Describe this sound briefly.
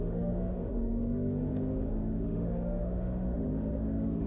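V8 muscle car engine at full throttle under hard acceleration. The revs climb steadily and drop sharply at each upshift, about five shifts, with each gear held longer as speed builds.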